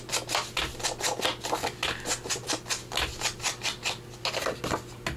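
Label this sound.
ink blending tool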